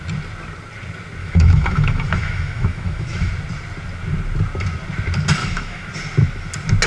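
Foosball play on a Garlando table: knocks and clacks of the ball, plastic figures and steel rods, with the loudest hard knock about one and a half seconds in and several sharper clicks near the end, over a steady hall murmur.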